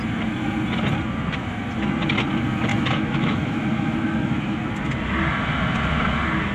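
Komatsu PC78US excavator's diesel engine running under load with its hydraulics working as it digs soil and swings the bucket to the dump truck. A few sharp knocks from the bucket and soil come in the first half, and a higher hydraulic whine swells for a second or so in the second half.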